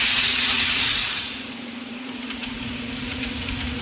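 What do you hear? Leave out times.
N gauge model trains running on the layout track, their wheels rattling and hissing along the rails, over a steady low hum.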